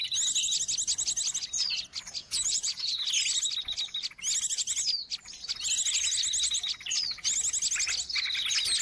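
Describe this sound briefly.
A dense, noisy mix of many small songbirds chirping and trilling at once: quick high chirps, repeated falling whistles and rapid buzzy trills overlapping without a break. It is a 'burung ribut' bird-lure track, a busy chorus of songbirds used to draw wild birds in.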